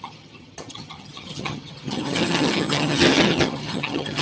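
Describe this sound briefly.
A classroom shaking in an earthquake: a rumble with a constant clatter and knocking of desks, chairs and fittings.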